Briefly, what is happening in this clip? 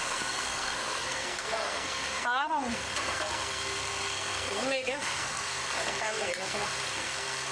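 A voice in short separate phrases or calls, some with wavering pitch, over a steady low hum.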